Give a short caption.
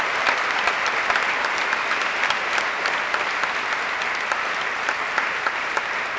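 Large auditorium audience applauding loudly, a dense steady clatter of many hands clapping.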